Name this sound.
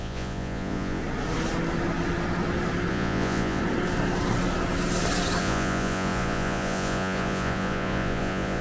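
motor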